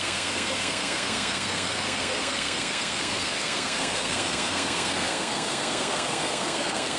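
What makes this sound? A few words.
waterfall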